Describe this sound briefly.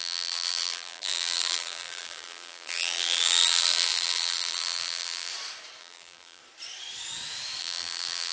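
Tamiya TT-01 R35 GT-R radio-controlled car running on pavement: its Tamiya Light-Tuned brushed electric motor and drivetrain whine, rising in pitch as it accelerates and cutting off sharply when the throttle is released.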